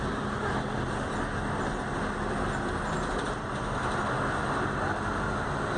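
Volkswagen 17-230 OD city bus driving, heard from inside its cabin: a steady engine hum under road noise.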